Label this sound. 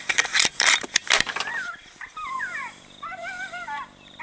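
gunshot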